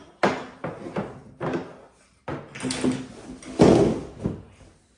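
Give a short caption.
Brown paper grocery bag rustling and crinkling as it is opened and handled, with sharp knocks of small wooden toy crates against a plastic table.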